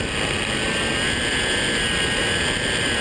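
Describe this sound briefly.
Electric motor and propeller of a foam FPV model airplane, heard through the onboard camera under heavy wind rush, its whine stepping up and down in pitch with the throttle.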